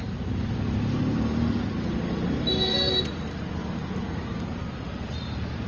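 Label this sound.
traffic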